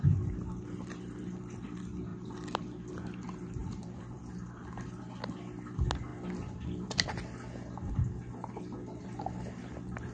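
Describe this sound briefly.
Husky chewing a hard stick chew treat with its side teeth: irregular clicks and crunches of teeth on the chew, with a few soft low thumps.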